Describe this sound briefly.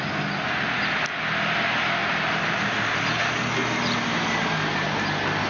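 Fire engine running steadily as it pulls out.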